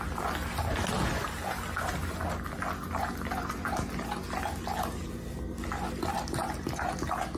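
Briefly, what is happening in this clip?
A pit bull chewing and tearing at a whole raw chicken.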